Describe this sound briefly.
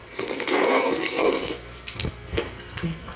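Close-up chewing and biting of tteokbokki rice cakes and kimbap, with many small mouth smacks and chopstick clicks.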